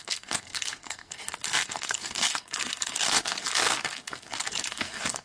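Foil wrapper of a 2018 Panini Certified football card pack being torn open and pulled apart by hand: a run of crinkling, crackling rustles, busiest in the middle.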